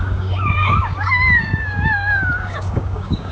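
A child's long, high-pitched vocal call, wavering at first and then drawn out, falling slowly in pitch.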